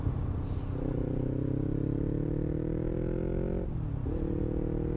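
2016 Yamaha MT-03's 321 cc parallel-twin engine breathing through an Arrow Thunder full-system exhaust, pulling under acceleration. Its note climbs steadily for about three seconds, drops sharply at a gear change about four seconds in, then pulls again.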